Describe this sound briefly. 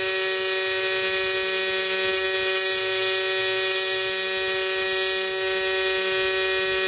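AC TIG welding arc on thin aluminum from an Everlast 210EXT set to a triangle waveform at about 200 Hz AC frequency, buzzing steadily with a strong, even pitch as the bead is run.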